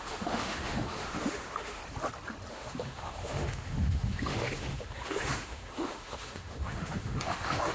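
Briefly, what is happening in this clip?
River water sloshing and splashing in uneven strokes as people wade across on foot.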